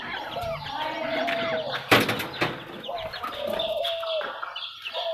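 Mixed coop birds, chickens and doves, calling with a string of short, arching calls that repeat every second or so. A single sharp knock about two seconds in.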